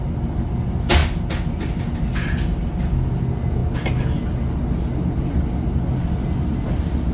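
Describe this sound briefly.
Inside a Class 156 Sprinter diesel multiple unit running along the line: its Cummins diesel engine gives a steady low drone under the rumble of wheels on rail. A few sharp knocks come through.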